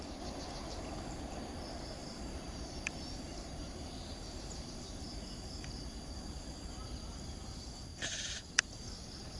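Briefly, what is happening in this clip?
Open-air rural ambience with a steady high insect drone.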